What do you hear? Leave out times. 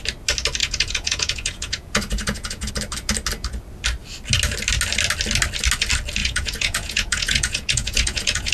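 Stock Outemu Silent White silent linear key switches being pressed on a CIY Tester68 keyboard with a silicone plate dampener and bottom foam.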